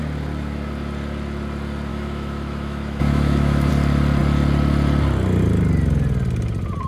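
Honda EU2000i inverter generator's small single-cylinder four-stroke engine running steadily, louder from about three seconds in. About two-thirds of the way through it is shut off, and its note falls away as it spins down to a stop.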